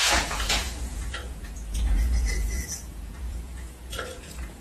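Light handling noises of string and fingers on a 3D-printed plastic mousetrap-car chassis: a soft rustle at the start, then scattered small clicks and ticks.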